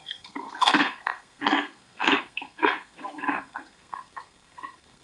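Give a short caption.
A person chewing Cheez-It Cheese Pizza crackers with the mouth close to the microphone.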